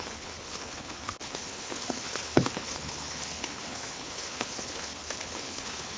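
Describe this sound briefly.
Steady rain falling, with many single drops tapping on an umbrella overhead.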